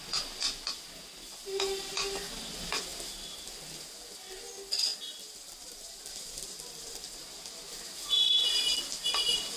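Butter melting in a hot pan with a faint sizzle, broken by several sharp clicks and taps. Near the end a much louder frying sizzle starts.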